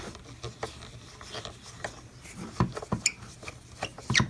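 Small screwdriver turning screws out of a plastic vacuum housing: faint scraping and clicking, with a few sharper ticks about two and a half seconds in and again near the end.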